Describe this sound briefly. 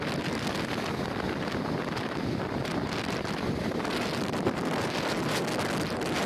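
Strong wind buffeting the microphone in a steady loud rush, over the wash of storm waves breaking on a sandy beach.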